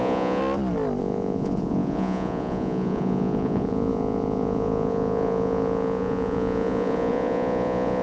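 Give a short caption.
Honda VFR800 Interceptor's V4 engine through a Two Brothers Racing exhaust, under way and changing pitch with the throttle.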